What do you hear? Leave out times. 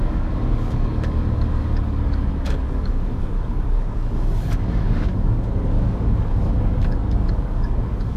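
Cabin noise inside a 2020 Hyundai i10 on the move: the 1.0-litre three-cylinder engine's drone over tyre and road rumble.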